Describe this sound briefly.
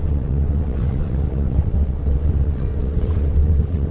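Steady low rumble of a fishing boat at sea with a constant hum, wind buffeting the microphone.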